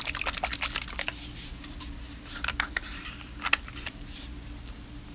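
Light clicks and taps of a Distress Stain dauber bottle being picked up and handled on a wooden table. A quick cluster of clicks comes in the first second and a half, then a few single clicks, over a faint steady hum.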